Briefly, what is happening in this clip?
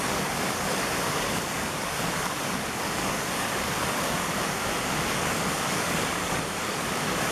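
Waterfall pouring down a rock face into a churning plunge pool: a loud, steady rush of falling water.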